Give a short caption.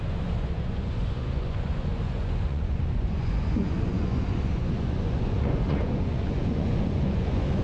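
Steady road and wind noise of a car driving through city traffic on wet, slushy roads, picked up by a camera mounted outside the car.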